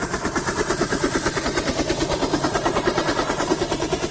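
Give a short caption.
Helicopter rotor blades chopping in a fast, steady pulse.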